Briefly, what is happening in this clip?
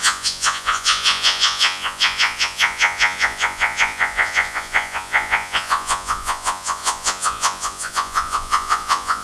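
Fast wet mouth sounds close to the microphone.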